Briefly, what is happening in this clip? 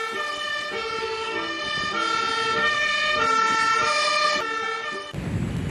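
Fire-engine siren sounding two alternating tones over and over.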